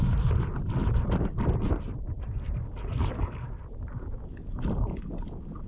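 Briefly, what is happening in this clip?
Mountain bike descending a steep, loose stony track: tyres crunching and clattering over rocks and the bike rattling in uneven bursts, with wind buffeting the microphone.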